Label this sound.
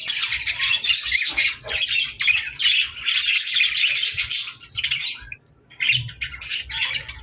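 budgerigar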